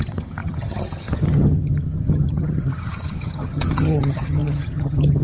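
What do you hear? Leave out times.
Wind buffeting the microphone, with splashes from a hooked smallmouth bass thrashing at the surface by the shoreline rocks.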